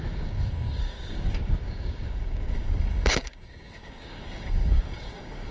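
Wind buffeting the microphone in a low, gusty rumble. One sharp knock comes about three seconds in, then the rumble drops off for about a second and builds again.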